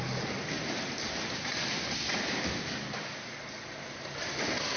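Telehandler's diesel engine running as its grab attachment pulls at a panelled structure being demolished. Crunching, scraping and knocks of the structure give way throughout, over a dense, steady din.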